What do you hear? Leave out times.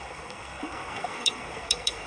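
Fly reel's click-and-pawl drag buzzing in repeated bursts as line is pulled off the spool.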